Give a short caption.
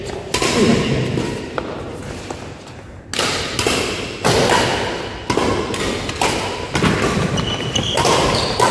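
Badminton rackets striking a shuttlecock.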